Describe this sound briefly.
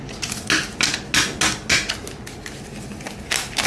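Paper banknotes, a stack of twenty-dollar bills, being handled and counted out by hand: crisp, irregular snaps and rustles as bills are peeled off and the stack is fanned.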